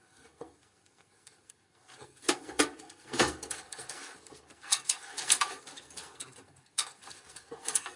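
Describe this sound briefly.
Clicks, knocks and rattles of a motherboard and its cables being handled and lifted inside a steel PC case.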